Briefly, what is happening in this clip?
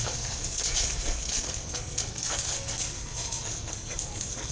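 Scattered light clicks and scuffs of dogs moving and playing on a concrete patio.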